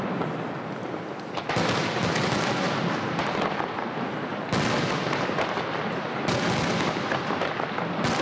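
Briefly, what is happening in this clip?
Aerial fireworks display: a dense, unbroken barrage of shell bursts and crackle.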